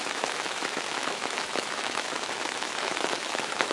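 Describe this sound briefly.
Steady rain falling, an even hiss with many sharp ticks of individual drops.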